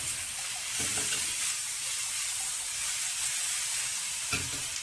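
Sliced onions and whole spices sizzling in hot oil in a frying pan while being stirred with a silicone spatula, the onions wilting as they sauté. A steady frying hiss runs under the stirring.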